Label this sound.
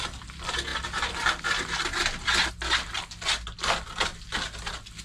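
mud plaster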